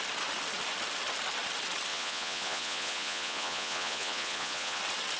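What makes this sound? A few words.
rain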